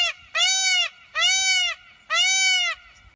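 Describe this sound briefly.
Indian peafowl (peacock) calling.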